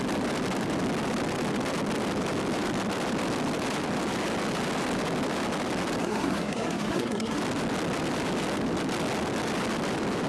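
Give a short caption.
Aviat Husky A-1B's Lycoming flat-four engine and propeller running steadily in flight, a loud, even drone mixed with wind rushing over the microphone.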